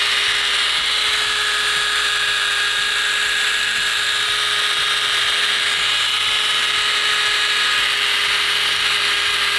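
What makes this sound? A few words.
belt sander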